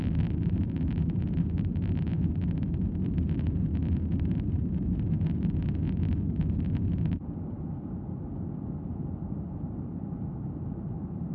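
Steady cabin roar of a Boeing 737's jet engines and airflow during the climb after takeoff. About seven and a half seconds in, the sound drops suddenly to a somewhat quieter, duller roar.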